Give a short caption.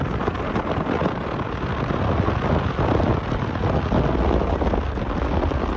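Parsun 60 HP outboard pushing a fiberglass boat at speed, its engine noise buried in heavy wind buffeting on the microphone and water rushing past the hull. A steady, loud rumble with constant fluttering.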